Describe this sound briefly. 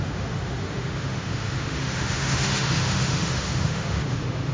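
Street traffic: a steady low engine hum.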